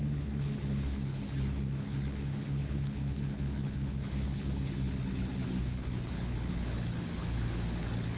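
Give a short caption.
Cabin sound of a Britten-Norman Islander's twin piston engines and propellers on approach.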